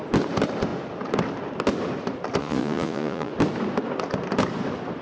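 Professional fireworks display: aerial shells and single shots firing and bursting in a fast, irregular string of sharp bangs, a few each second, over a continuous noisy din of overlapping reports.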